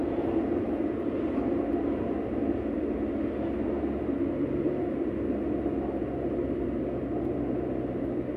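Steady tyre and engine noise heard inside a car's cabin while driving along a road. A low, even engine hum joins the road noise about three and a half seconds in.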